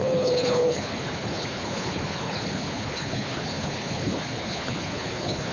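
Birds chirping faintly over a steady outdoor background hiss. Right at the start a single held tone rises, then stays level and stops about a second in.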